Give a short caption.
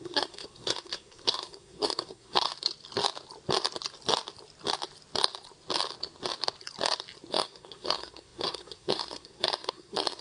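Rapid, steady crunching as frozen passion fruit ice, pulp and seeds, is bitten and chewed close to a lapel microphone.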